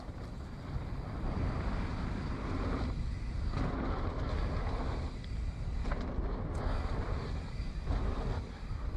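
Wind rushing over the rider's camera microphone while a mountain bike rolls fast down a dirt trail, tyres rumbling on the dirt. The rush swells and eases every second or two.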